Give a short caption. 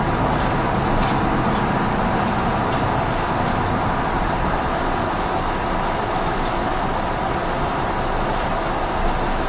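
Inside an Isuzu Erga Mio (LR234N2) city bus under way: its inline-six diesel engine and road noise run steadily.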